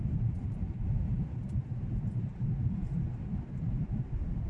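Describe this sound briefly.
Steady low rumble of jet airliner cabin noise during descent, engines and airflow heard from a window seat.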